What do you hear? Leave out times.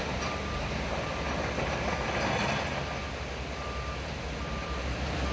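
Floodwater river rushing in a steady roar.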